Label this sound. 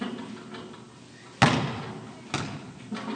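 tetherball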